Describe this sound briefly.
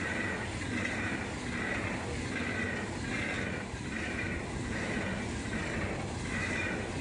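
ICE high-speed train approaching and passing at speed.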